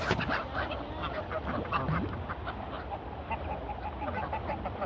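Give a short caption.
A flock of greylag geese honking, with many short calls overlapping throughout, in a mixed waterbird flock with gulls and ducks.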